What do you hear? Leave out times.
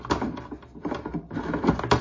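Plastic filter cartridge knocking and scraping against the plastic filter socket of an AquaTru countertop water purifier as it is pushed down and worked into place.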